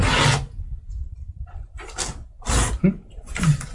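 Hands rubbing and scraping across a cardboard shipping case and shifting it, in a few short rasping bursts: one at the start and two a little past the middle.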